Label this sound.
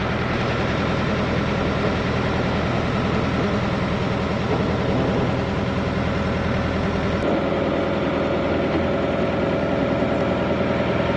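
boat engine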